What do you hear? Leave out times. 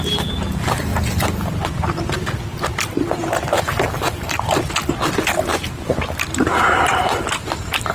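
Close-up eating sounds of someone eating rice by hand: irregular wet chewing and lip smacks, many quick clicks in a row.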